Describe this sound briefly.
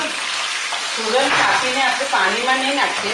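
Diced sweet potato sizzling in hot oil in a frying pan while it is stirred with a metal slotted spoon.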